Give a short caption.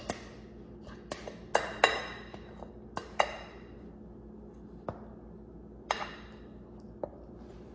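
A spatula scraping and tapping inside a glass mixing bowl as food is scraped out. There are a dozen or so scattered clinks, and the louder ones ring briefly.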